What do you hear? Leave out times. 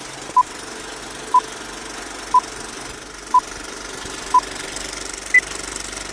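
Old-film countdown intro: a film projector's steady rattle and hiss.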